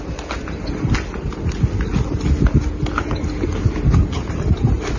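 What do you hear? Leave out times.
Footsteps on a cobblestone street.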